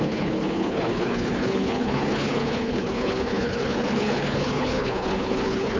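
Dubbed racing-car engine sound: several engines running at high revs together, their pitch drifting up and down a little as they accelerate and lift.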